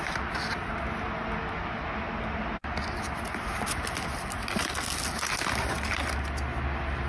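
Plastic blister pack and its cardboard backing card crinkling and crackling as fingers handle it, with a loud flurry of crackles about four and a half to five and a half seconds in, over a steady low hum.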